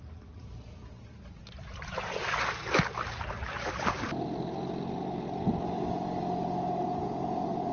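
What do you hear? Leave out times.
John Deere 5050E tractor's three-cylinder diesel engine running loud and close as the tractor pulls away.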